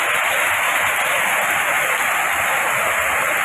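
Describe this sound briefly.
Heavy rain falling steadily: a dense, even hiss of rain on paving and plants, with water running across the lane.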